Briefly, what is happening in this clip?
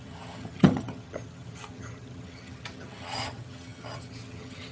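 Cat rubbing and pawing against pears in a fruit bowl.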